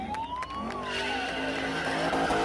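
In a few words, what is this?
siren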